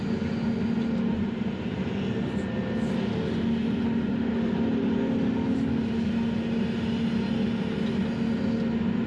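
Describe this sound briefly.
Volvo excavator's diesel engine and hydraulics running steadily, heard from inside the closed cab, as the grapple swings and works into a brush pile, with a constant low hum.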